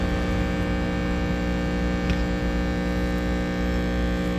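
Sample pump of a QROTECH QRO-401 exhaust gas analyzer running with a steady hum, its note changed from normal. It is not the sound of pressure building but a sign of a fault: a filter inside the probe handle assembled the wrong way round, restricting the sample flow.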